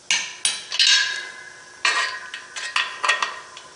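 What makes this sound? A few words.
torque wrench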